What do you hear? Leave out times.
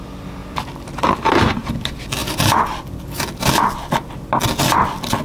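Kitchen handling sounds: dishes, a glass cup and utensils clinking and being set down on a wooden cutting board and counter, a dozen or so sharp separate knocks spread through.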